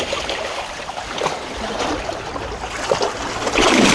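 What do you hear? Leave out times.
Water sloshing and splashing over a steady wash of noise, with four louder surges spread through.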